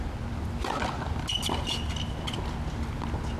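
Tennis serve: the racket strikes the ball with a sharp pop about half a second in, followed by several fainter knocks of ball on racket and court. A brief thin high squeak comes just after the serve.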